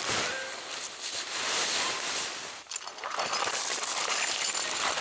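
Tent rain-fly fabric rustling and swishing in waves as it is handled, turning to crinkling with small clicks in the second half.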